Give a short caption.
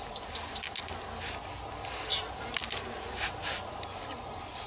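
Pearls clicking against one another as they are picked out of an opened freshwater mussel and dropped into a handful of pearls: about two dozen sharp clicks at irregular intervals. A steady high-pitched whine runs underneath.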